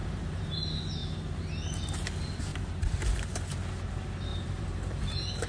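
Repeated short bird chirps over a steady low hum, with a cluster of crinkles and taps from plastic wrap being handled about halfway through.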